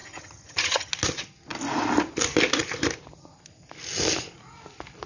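Potting mix and anthurium roots rustling and crunching under the hands in a few short bursts of handling, the loudest and longest about two to three seconds in.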